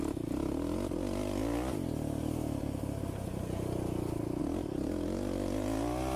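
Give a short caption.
Kawasaki KFX 450R quad's single-cylinder four-stroke engine revving under acceleration.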